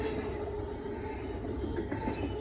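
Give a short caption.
Double-stack intermodal freight train rolling past close by.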